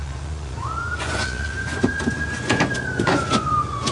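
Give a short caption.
Emergency vehicle siren wailing.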